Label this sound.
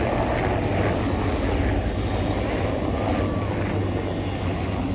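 aircraft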